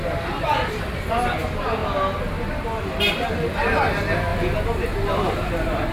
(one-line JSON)
{"title": "鼓山區惠安里, Kaohsiung City - soundwalk", "date": "2014-05-21 18:27:00", "description": "walking on the Road, Traffic Sound, Various shops voices\nSony PCM D50+ Soundman OKM II", "latitude": "22.62", "longitude": "120.27", "altitude": "7", "timezone": "Asia/Taipei"}